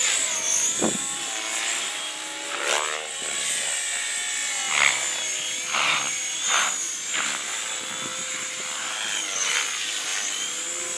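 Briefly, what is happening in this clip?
GAUI X3 electric radio-controlled helicopter flying aerobatics: a high motor and gear whine with the whoosh of the rotor blades, rising and falling in pitch and loudness as it flips and passes.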